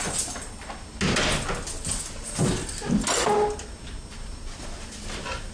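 A few light knocks and clunks, spread over several seconds, as a board or tray is handled and set down on a counter, over quiet room tone.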